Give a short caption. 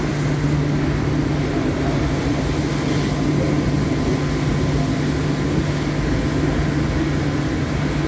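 IMO Softline automatic car wash running: a spinning side brush, water spray and wash machinery make a steady mechanical hum and rush.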